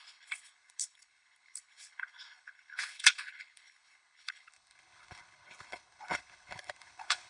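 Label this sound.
pocket knife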